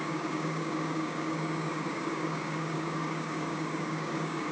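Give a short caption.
Steady mechanical hum, unchanging throughout, with a low drone and fainter higher tones over a light hiss.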